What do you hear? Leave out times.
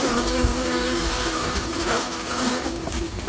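Honey bees buzzing over the top bars of an open hive: a steady hum of several overlapping wingbeat tones from the crowded colony, with single bees droning in and out above it.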